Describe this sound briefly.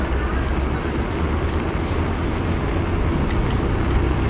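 Steady rush and rumble of riding a bicycle along a road, with the hum of passing traffic and scattered light clicks.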